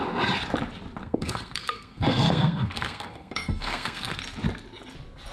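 Small hard plastic and metal RC car parts (a rubber-tyred wheel, a drive belt, a servo, a battery pack) clattering and clinking on a tabletop as they are handled and gathered up into a cloth, with irregular knocks and rustling.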